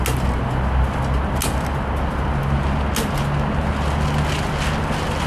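Steady low city traffic rumble, with sharp clicks about every second and a half.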